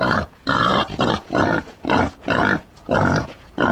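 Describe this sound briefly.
A run of animal calls.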